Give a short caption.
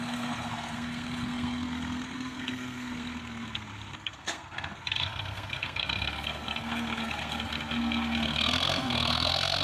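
Belarus tractor's diesel engine running under load while working a front dozer blade, its engine speed falling and picking up again several times.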